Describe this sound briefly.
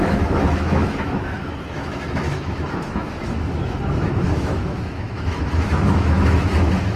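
City tram running along its street track, heard from inside the car.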